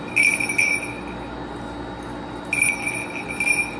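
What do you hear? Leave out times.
Juvenile red-tailed hawk giving short, high, thin calls in small clusters.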